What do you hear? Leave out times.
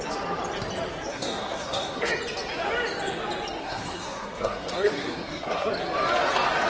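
Live arena sound of a basketball game: the ball bouncing on the hardwood court amid the voices of players and crowd in a large hall.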